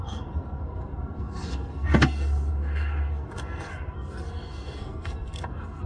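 Handling noises as a turbo crossover pipe and its clip are worked into place in a car's engine bay: scattered clicks and rustling, with one sharper knock about two seconds in followed by a brief low rumble.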